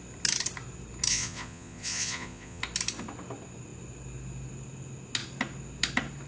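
Ratchet of a click-type torque wrench, clicking in short bursts with each back-stroke as an intake manifold bolt is run down, about one burst a second. It pauses for a couple of seconds, then clicks a few more times near the end.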